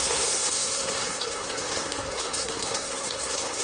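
Hot oil sizzling steadily around whole spices frying in a pan, with a few faint crackles near the end: the tempering stage, with the mustard seeds heating until they splutter.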